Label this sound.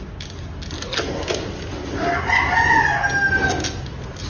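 rooster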